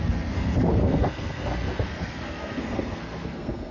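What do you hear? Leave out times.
Wind buffeting a phone microphone over a low vehicle engine hum.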